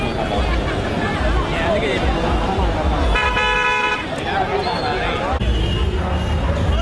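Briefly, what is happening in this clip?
A large outdoor crowd of marchers, many voices shouting and chattering at once.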